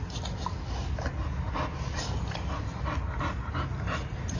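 Pregnant pit bull–type dog panting in quick, even breaths, about two to three a second, a sign of a bitch in early labour.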